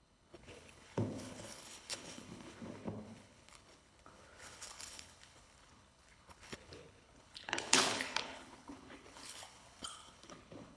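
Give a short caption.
Close-miked eating of shellfish: sucking and slurping meat from shells and chewing.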